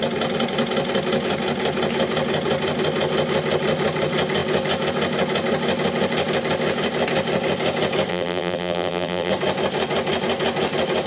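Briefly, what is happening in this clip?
Weeden No. 34 toy live-steam engine running fast: a rapid, even clatter from its piston and flywheel, with a hiss of steam.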